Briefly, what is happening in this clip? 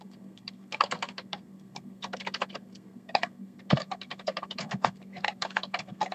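Typing on a computer keyboard: quick runs of key clicks in bursts, broken by short pauses, over a faint steady low hum.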